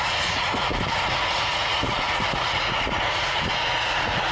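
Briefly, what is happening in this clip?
New Holland self-propelled forage harvester running steadily under load, its engine and chopping cutterhead making a continuous loud drone as it picks up and chops grass for silage.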